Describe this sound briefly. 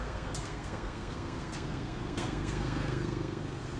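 Street traffic noise: a steady low rumble of passing vehicles that swells and fades as they go by.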